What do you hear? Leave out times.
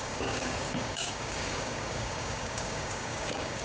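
Metal scraper blade scraping old wax off a toilet drain flange.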